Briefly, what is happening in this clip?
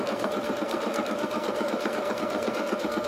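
Electric domestic sewing machine running steadily, sewing a zigzag neatening stitch along the raw edge of cotton fabric, with a rapid, even rhythm of stitches.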